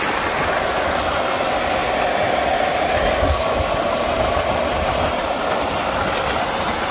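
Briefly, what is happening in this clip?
Water gushing from a solar-powered tubewell's discharge pipe into a brick channel.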